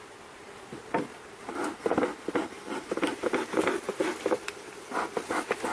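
Beekeeper's bellows smoker being pumped, a quick irregular run of short puffs that starts about a second in, to smoke the bees before the hive is opened.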